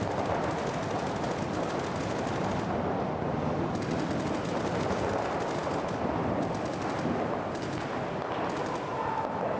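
Paintball markers firing in rapid strings of shots, several at once, with the firing thinning and picking up again through the stretch.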